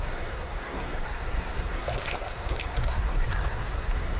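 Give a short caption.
Shallow river water running and lapping around a rainbow trout being handled in it.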